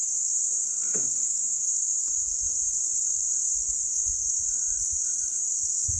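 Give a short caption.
A steady, high-pitched drone of insects in dry savanna bush.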